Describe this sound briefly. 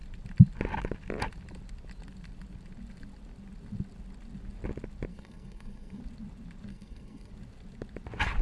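Muffled underwater noise from a camera in its waterproof housing: a steady low rumble with irregular gurgling and sloshing bursts, and a few sharp clicks.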